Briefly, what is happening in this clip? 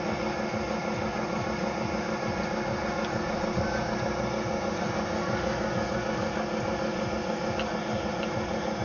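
Steady mechanical drone that holds even throughout, with a few faint clicks.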